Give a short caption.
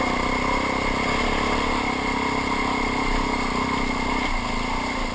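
Suzuki DR-Z400 dual-sport motorcycle's single-cylinder four-stroke engine running under way along a rough dirt trail, its pitch fairly steady with small rises and dips in revs.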